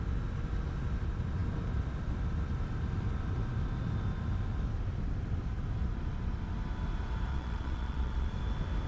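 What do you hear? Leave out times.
Steady wind and road rush from a Yamaha Tracer 900 GT motorcycle at a constant cruise, with the bike's three-cylinder engine holding an even hum underneath.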